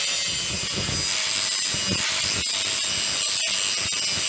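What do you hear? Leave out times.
Electric angle grinder with an abrasive disc grinding the edge of a steel axe head: a steady high whine with a harsh grinding hiss.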